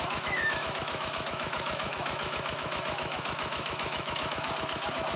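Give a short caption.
Single-cylinder diesel engine of a two-wheel walking tractor running steadily under load while it pulls a disc plough through soil, with a fast, even firing beat.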